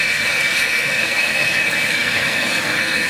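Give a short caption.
F-4F Phantom II's twin J79 turbojets running steadily at idle: a rushing noise with a high, steady whine.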